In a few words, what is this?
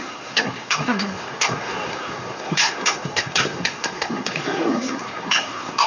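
puppy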